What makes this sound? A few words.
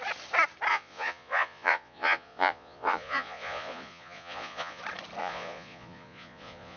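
duck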